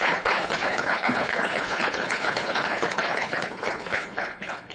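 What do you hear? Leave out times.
Applause.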